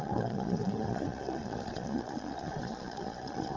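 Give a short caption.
Underwater ambience recorded through a dive camera.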